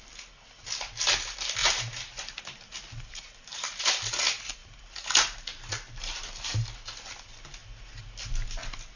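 A stack of hockey trading cards being flipped through by hand: cards sliding and rustling against one another in a series of short, irregular swishes, with a faint low hum underneath.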